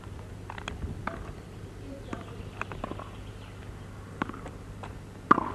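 Tennis ball being struck by rackets and bouncing on a hard court during a rally: scattered sharp knocks, irregularly spaced, the loudest near the end.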